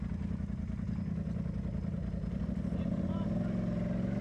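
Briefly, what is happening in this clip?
Polaris RZR side-by-side engine running at crawling pace over rock ledges, with a steady low drone.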